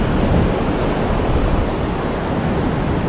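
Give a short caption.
Ocean surf washing up a sandy beach in repeated swells.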